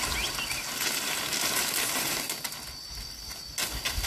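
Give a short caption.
Dry bamboo fence slats rustling and knocking together as they are pulled down and carried, in two long louder stretches with a few sharp clacks. A steady high-pitched insect trill goes on behind it.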